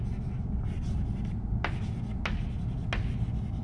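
Chalk writing on a chalkboard: faint scratching of the chalk across the board, with three short taps in the second half as the chalk strikes it.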